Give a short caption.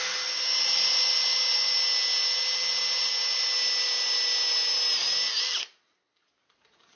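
Makita cordless drill running in bursts while boring out a broken wooden dowel.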